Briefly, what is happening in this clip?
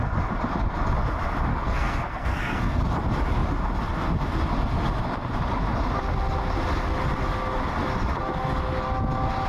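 Passenger train running at speed: a steady rumble of coach wheels on the rails, mixed with wind rushing past an open coach window.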